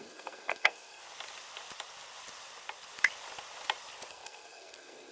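Irregular sharp metal clicks and clinks of wheel bolts being threaded into a steel wheel and turned with a wrench, the loudest about a second in and again a little after three seconds.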